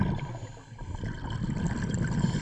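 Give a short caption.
Scuba diver breathing underwater through a regulator.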